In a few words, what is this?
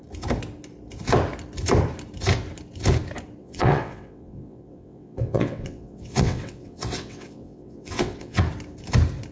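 knife chopping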